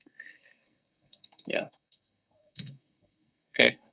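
A quiet pause on a video call with a few faint, sharp clicks. It is broken by brief voice sounds: a spoken "yeah", a short murmur, and a loud, short vocal sound near the end.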